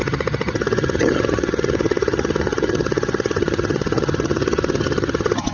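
Homemade remote-control model tractor running with a fast, even, chugging clatter of well over ten pulses a second. About five and a half seconds in there is a sharp click, and the running sound turns deeper.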